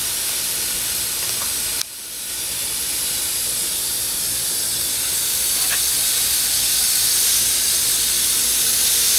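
Garden hose pistol-grip nozzle spraying water, a steady hiss. There is a sharp click about two seconds in, after which the hiss comes back quieter and slowly grows louder.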